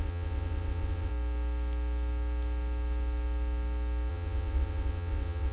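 Steady electrical mains hum with a stack of even overtones, picked up by the recording, and one faint click a little before the middle.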